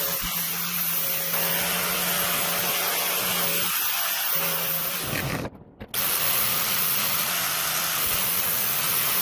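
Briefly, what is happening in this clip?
Angle grinder with a sanding disc grinding the steel head of a ball peen hammer: a steady high hiss over the motor's hum.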